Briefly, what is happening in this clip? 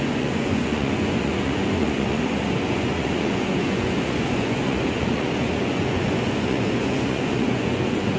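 Indian Railways LHB passenger coaches rolling past along a platform as the train pulls in: a steady rumble of wheels on rail.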